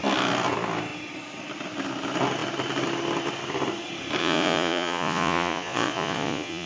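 Electric hand mixer running, its beaters whisking cake batter in a glass bowl; the motor's hum swells and dips as the beaters are moved around the bowl.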